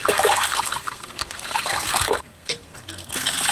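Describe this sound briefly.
A hand swishing rice about in water in a steel basin, with irregular splashing.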